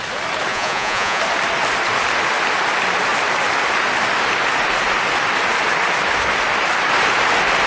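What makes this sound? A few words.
applause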